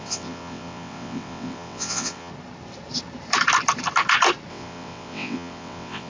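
Clicks from a computer mouse and keyboard: a few single clicks, a quick group of four about two seconds in, then a fast run of clicks between about three and a half and four and a half seconds in.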